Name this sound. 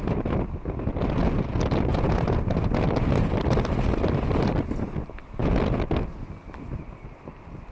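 wind noise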